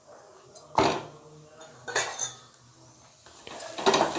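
Metal spoon clinking and scraping on a tawa as ghee is spread over a paratha. There is a sharp clink about a second in and a lighter one a second later, then steady scraping that grows louder near the end.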